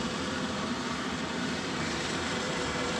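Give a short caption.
Takeuchi TL12V2 compact track loader's diesel engine running steadily as the machine travels across the dirt pad on its rubber tracks.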